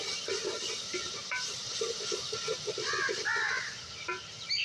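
Metal spoon stirring and scraping in a steel cooking pot, with a couple of sharp clinks against the rim. Birds call in the background.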